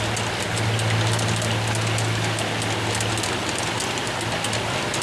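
G-scale model freight cars rolling along garden railway track, their wheels clicking rapidly and unevenly over the rail joints, over a steady low hum.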